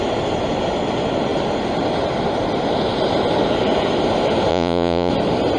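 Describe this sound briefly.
Ocean surf washing over a rock ledge: a steady rushing wash that swells gently now and then.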